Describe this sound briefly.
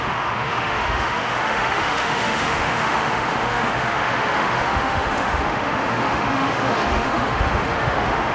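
Steady outdoor vehicle noise: a low running hum under an even hiss.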